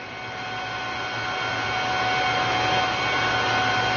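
Steady whir of rack-mounted equipment cooling fans with a thin steady whine over it, growing louder over the first few seconds.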